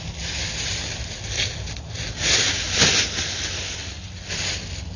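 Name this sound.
paper lantern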